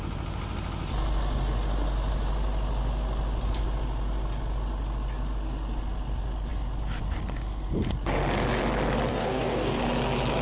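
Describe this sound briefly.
Farm tractor diesel engines running steadily in several back-to-back cuts, the sound changing sharply at each cut. Part of it is an Ursus tractor pulling a potato digger.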